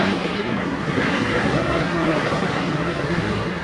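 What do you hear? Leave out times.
Steady mechanical drone with a low hum.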